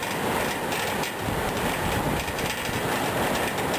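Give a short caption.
Steady rushing and rumbling with a rattling clatter from an open aerial ride moving over the canyon: wind on the microphone and the car's running gear rolling along its cable.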